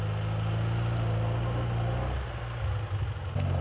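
An off-road vehicle's engine running steadily, its note wavering and dipping briefly a little past halfway before picking up again.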